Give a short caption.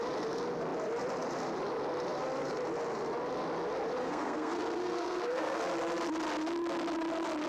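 Several 1970s Formula One racing engines running and revving together, their notes overlapping and rising and falling.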